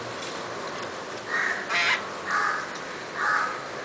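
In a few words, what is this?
babbler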